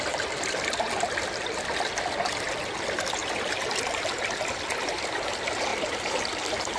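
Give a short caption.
Shallow river burbling steadily over stones and riffles.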